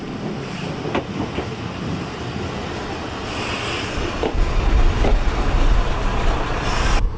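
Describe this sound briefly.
Single-car diesel railcar of the Wakasa Railway running along the track, its wheels clicking over the rail joints. It grows louder.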